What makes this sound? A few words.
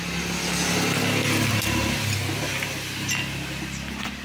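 vehicle engine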